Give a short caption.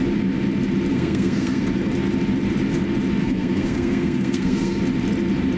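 Steady cabin noise inside a Boeing 787-8 airliner taxiing on the ground: a low, even rumble with a faint steady tone above it.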